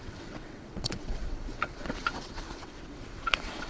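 Hidden Woodsman M44 canvas haversack being unbuckled and opened by hand: a sharp click from the plastic side-release buckle about a second in, then a few lighter ticks over soft canvas rustling.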